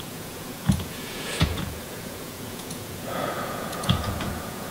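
Three sharp computer mouse clicks, each with a low knock on the desk, about a second in, just before two seconds and about four seconds in, over near silence. A faint breathy hiss comes just after three seconds.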